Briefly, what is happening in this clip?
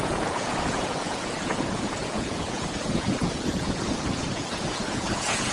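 Sea surf breaking and washing over flat rock ledges.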